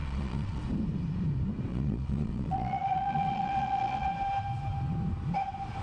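GWR 6400-class pannier tank locomotive's steam whistle giving one long, steady blast about three seconds long, with a short break near its end, over a continuous low rumble.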